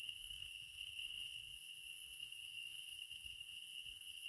Geiselsteller - Large Conehead
piercing stridulation sounds inside national park neusiedler see. 2 omni mics in olson wing array